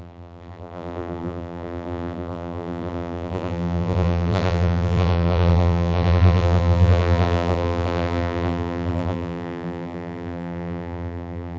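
JR Shikoku 2700 series diesel express train passing at speed, its engines droning low and its wheels clacking over rail joints. The sound builds to a peak about six seconds in, then fades as the train pulls away.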